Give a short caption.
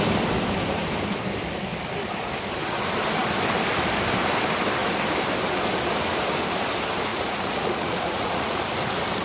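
Sea waves breaking and washing over shoreline rocks.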